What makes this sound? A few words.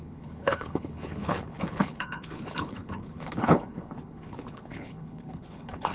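hand tools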